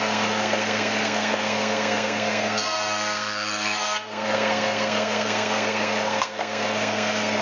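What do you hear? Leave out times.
Table saw running steadily while a pine board is pushed through it for shallow profile cuts.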